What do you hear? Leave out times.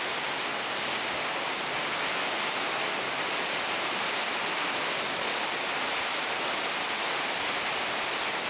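Steady outdoor rushing noise, like falling water or wind, with no distinct events.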